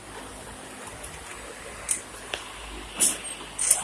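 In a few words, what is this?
forklift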